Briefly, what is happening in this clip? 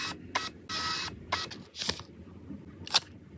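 Close handling of a snack bag and small plastic food boxes: packaging crinkling and a run of sharp plastic clicks and snaps as latches and lids are worked.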